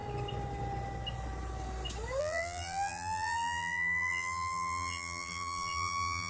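Fire engine's siren heard from inside the cab: its pitch sinks slowly, then about one and a half seconds in it sweeps back up into a high, steady whine. The truck's engine runs low and steady underneath.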